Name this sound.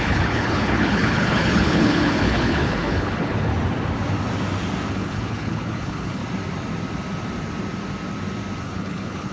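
diesel railcar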